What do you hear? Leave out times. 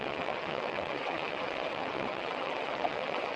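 Shallow stream flowing over rocks: a steady rushing and splashing of water that does not change.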